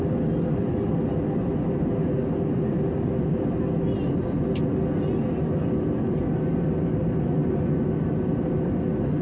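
Airliner cabin noise: the steady drone of jet engines and airflow heard from inside the cabin, with a low hum and a few steady tones. A faint click sounds about four and a half seconds in.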